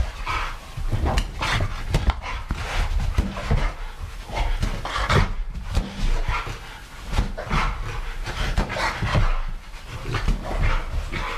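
Bulldog panting hard and fast during rough play, in irregular bursts.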